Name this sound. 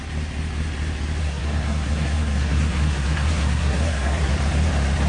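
motorcycle engine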